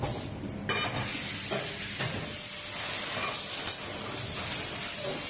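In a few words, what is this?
moulding press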